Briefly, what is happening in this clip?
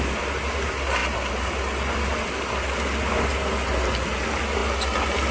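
Shantui DH17 C2 crawler bulldozer's diesel engine running steadily and loudly close by.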